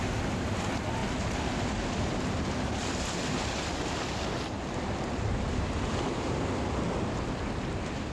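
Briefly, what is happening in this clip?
Sea waves washing and breaking onto a rocky, pebbly shore, as steady surf.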